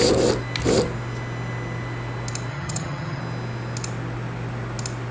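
Small brushed DC gear motor whirring in short back-and-forth bursts, about three a second, as its closed-loop position controller drives it. The bursts stop about half a second in, leaving a steady low hum and a few faint clicks.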